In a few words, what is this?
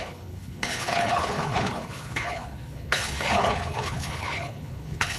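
stirring pot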